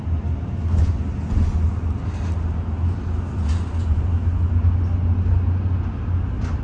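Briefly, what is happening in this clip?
Cabin noise of a driverless bus under way: a steady low rumble with road noise, and a few faint clicks or rattles.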